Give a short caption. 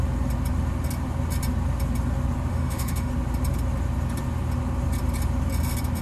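A steady low rumble with a constant hum, with irregular bits of faint high crackle scattered through it.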